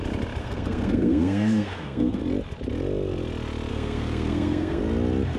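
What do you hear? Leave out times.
Enduro dirt bike engines, among them a KTM 300 EXC two-stroke, revving up and down in repeated bursts of throttle on a steep climb.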